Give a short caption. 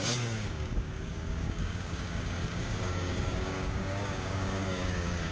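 Trail motorcycle engine under way, its pitch rising and falling again and again as the throttle opens and closes.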